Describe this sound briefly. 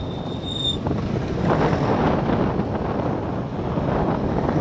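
Wind rushing over the microphone of a scooter-mounted camera, mixed with the running single-cylinder engine of a Vespa GTS 250 scooter and surrounding traffic, while riding at about 30 km/h. The noise surges and eases with the ride.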